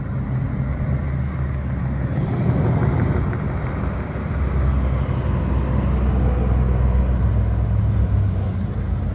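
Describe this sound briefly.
Heavy diesel trucks and cars passing on the street.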